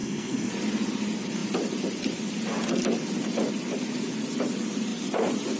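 Key being worked in a car's driver door lock: a series of short mechanical clicks and clacks, with two louder clunks, one about two and a half seconds in and one near the end.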